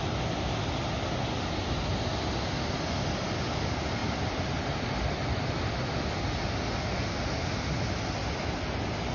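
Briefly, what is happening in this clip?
Muddy floodwater rushing down a rocky gully and pouring over a cliff as a waterfall: a steady, dense rush of water with no pauses.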